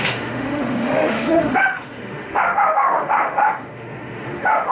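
Dogs barking in quick runs of short, sharp barks: about six in a rapid string a little over halfway through, then a couple more near the end, over steady background noise.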